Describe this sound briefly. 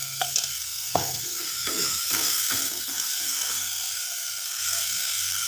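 Onions, tomatoes and whole spices sizzling steadily in hot oil in a pressure cooker pot, with a wooden spoon knocking and scraping against the pot as the mixture is stirred.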